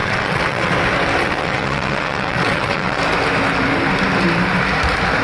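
HO-scale model diesel train running along the layout track: a steady hiss-like running noise with a low drone that shifts in pitch now and then, and a few faint light clicks.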